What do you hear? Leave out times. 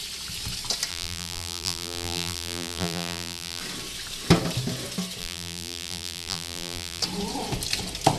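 Kitchen tap running into a stainless steel colander of Roma tomatoes in the sink, with light knocks as the tomatoes are turned by hand against the metal.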